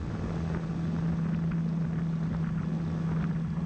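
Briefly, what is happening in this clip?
Electric motor and propeller of a Cessna 150 Carbon Z RC model plane, heard from on board: a steady drone with air rushing past, sinking slowly in pitch.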